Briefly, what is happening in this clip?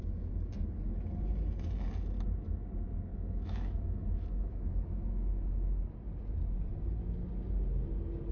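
Honda BR-V cabin noise while driving: a steady low rumble of engine and tyres on the road.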